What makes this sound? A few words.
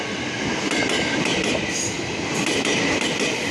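commuter train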